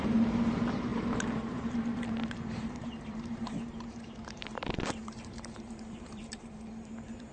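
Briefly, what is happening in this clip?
Shiba Inu chewing and crunching cooked chicken carcass bones.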